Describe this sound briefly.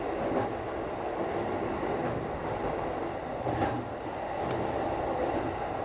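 Saikyō Line electric commuter train running, heard from inside the train: a steady rumble of wheels on rail with scattered clicks over rail joints and points.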